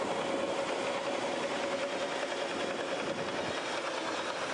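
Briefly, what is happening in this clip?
Dump truck's engine and hydraulic hoist running as the loaded tipper bed rises to dump dirt, a steady mechanical noise with a steady whine over it.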